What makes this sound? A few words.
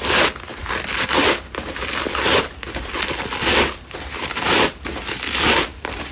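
bubble wrap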